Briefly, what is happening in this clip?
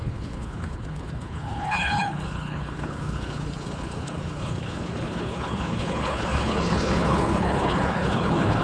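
Road traffic: motor vehicles' engines and tyres passing, swelling and fading several times.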